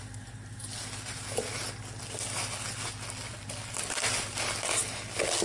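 Short rustling scrapes and knocks of chopped green bell pepper and a wooden cutting board at a glass mixing bowl, as the pieces are slid into the bowl; four short bursts in the second half, the last the sharpest, over a faint steady low hum.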